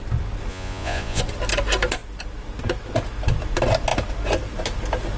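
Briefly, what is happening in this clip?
Irregular plastic clicks and snaps as the plastic housing of a MikroTik SXT Lite 5 outdoor wireless unit is pried apart with a pry tool and its circuit board is handled, some clicks coming in quick clusters.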